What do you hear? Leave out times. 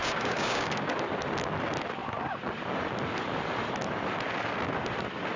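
Wind buffeting the microphone over the running engine and tyre noise of a Can-Am Maverick side-by-side driving over a rough dirt track, with frequent sharp knocks.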